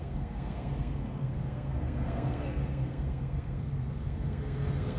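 Car driving along a city street: steady engine hum and road rumble.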